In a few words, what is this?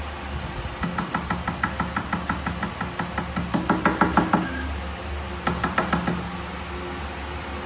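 dog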